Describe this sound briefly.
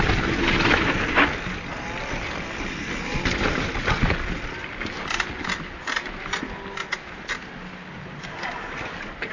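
Mountain bike riding a dirt trail, heard through a helmet-mounted GoPro Hero10.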